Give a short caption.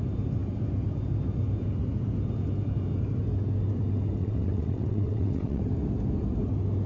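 Cabin noise of an ATR 72-500 in flight: its Pratt & Whitney PW127 turboprop engines and six-bladed propellers make a loud, steady low drone, heard from inside the cabin at a window seat beside the engine.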